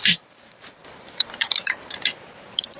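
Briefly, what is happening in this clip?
Plastic packaging handled close up: sharp crinkles.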